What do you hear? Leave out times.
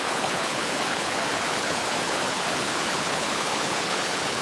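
River rapids rushing over rocks: a steady, full whoosh of whitewater.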